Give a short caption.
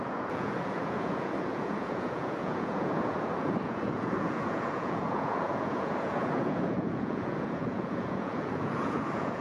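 Strong wind and heavy breaking surf.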